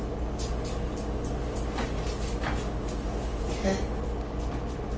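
Bare hands pressing and kneading raw meatloaf mixture of ground beef and turkey sausage in a foil pan: faint, soft squishing and rubbing, over a steady low hum.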